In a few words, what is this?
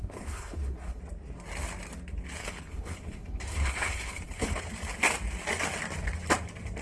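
plastic packaging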